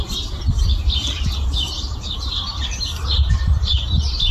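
Birds chirping: many short, high chirps, scattered through the whole stretch, over a low rumble.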